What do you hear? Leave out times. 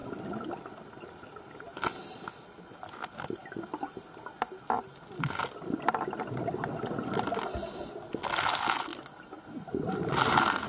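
Scuba diver breathing through a regulator underwater: a short hiss on each inhale.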